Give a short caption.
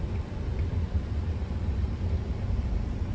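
Mack Titan semi truck's diesel engine running while the truck drives along, a steady low rumble.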